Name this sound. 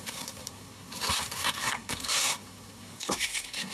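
sandpaper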